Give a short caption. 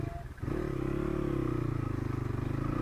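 Crossfire RM250 dirt bike's single-cylinder four-stroke engine running at low speed on a rough dirt track.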